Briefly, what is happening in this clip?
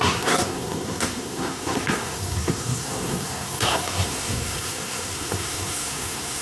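A chef's knife cutting peeled taro on a cutting board.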